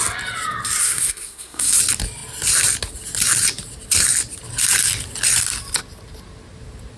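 Wooden pencil being turned in a Milan Compact handheld pencil sharpener, the blade shaving the wood in a run of short scraping strokes, about one and a half a second, stopping about six seconds in. It sharpens well.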